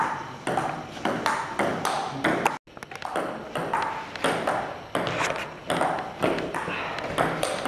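Table tennis rally: the ball clicks back and forth off the bats and the table, several sharp knocks a second. The sound cuts out briefly a little over two seconds in.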